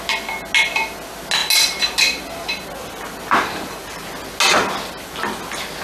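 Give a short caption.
A wooden spatula stirring white peas into thick masala in a non-stick frying pan, with irregular knocks and scrapes against the pan.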